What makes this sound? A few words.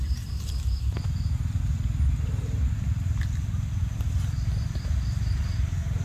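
monkey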